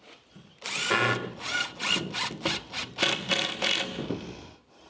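Cordless drill driving a screw into a timber frame, the motor run in a quick series of short pulses for about four seconds, then one brief burst near the end.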